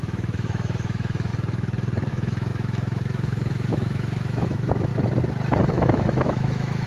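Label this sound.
motorcycle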